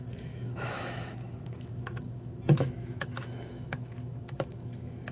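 A metal spoon scraping and tapping against a plastic mixing bowl as thick, wet pot pie filling is scraped out into a casserole dish. It gives a string of irregular clicks and knocks, a short scrape about half a second in and a louder knock about two and a half seconds in, over a low steady hum.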